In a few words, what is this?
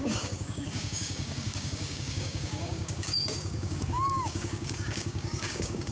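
engine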